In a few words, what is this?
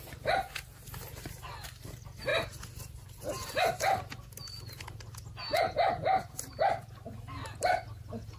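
dog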